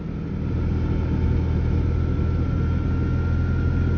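Invacar three-wheeler driving along, heard from inside its small cabin: a steady engine drone with a thin, high steady whine over it, building slightly in the first second and then holding even.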